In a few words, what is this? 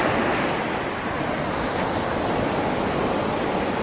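ocean waves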